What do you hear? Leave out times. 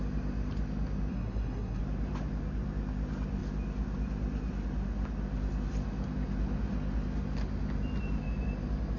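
A steady low hum, with three brief light metallic clinks that ring on for a moment.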